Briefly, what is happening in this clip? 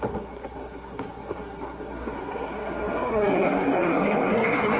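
A streetcar passing on its rails.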